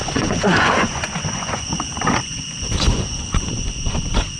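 A steady high-pitched insect drone, with a rustle of dry leaves about half a second in and a couple of sharp clicks around three seconds in.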